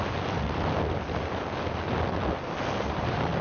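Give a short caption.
Wind buffeting the microphone over choppy water: a steady, low rushing noise.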